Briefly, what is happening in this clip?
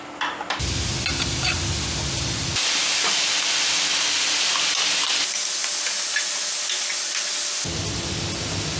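Sharp metallic clinks and knocks of steel gearbox parts and tools as a shift rod and the range-change shift fork are fitted to a ZF 16S 1820 truck gearbox.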